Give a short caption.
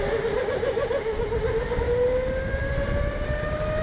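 Electric go-kart motor whining, its pitch rising and falling as the kart speeds up and slows through the corners, over a low rumble.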